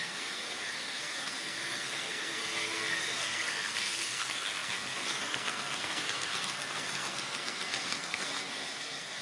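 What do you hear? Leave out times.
Model railway train with a rake of tank wagons running on its track.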